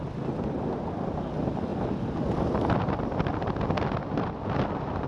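Wind rushing and buffeting over the camera microphone of a Vespa GTS 250 scooter riding in city traffic, with the scooter running underneath. It grows a little louder, with crackling gusts, from about two and a half seconds in as the scooter speeds up.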